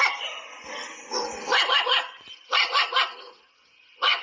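A dog barking repeatedly in quick runs of two or three barks.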